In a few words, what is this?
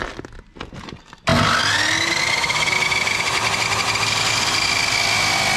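cut-off saw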